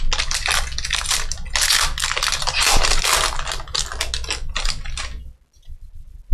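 Foil wrapper of a Panini Donruss basketball hobby pack being torn open and crinkled for about five and a half seconds as the cards are pulled out, then a short soft knock near the end.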